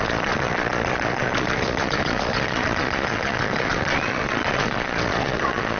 København, Denmark - Copenhagen station
Walking into the main Copenhagen station. Some trains are leaving. The station is globally quiet as a large part of commuters use bike into the city.